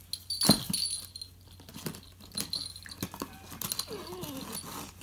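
A Border Collie puppy scuffling with a cat on a tile floor: irregular knocks and clicks of paws and claws on the tiles, light metallic jingling, and a short whine about four seconds in.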